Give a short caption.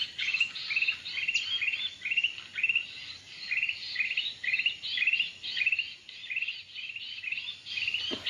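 Recorded kutilang emas (bulbul) lure call played on a loop through a speaker.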